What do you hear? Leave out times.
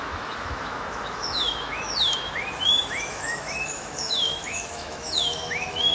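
Small birds calling over a steady rush of wind in the trees.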